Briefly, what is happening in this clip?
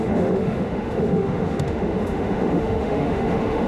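JR West 207 series electric multiple unit running at speed, heard from the driver's cab: a steady rumble of wheels on rails with a humming tone underneath.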